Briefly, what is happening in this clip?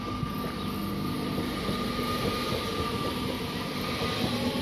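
Electric trains passing a station platform one after another. First an electric multiple unit whines steadily as it moves past.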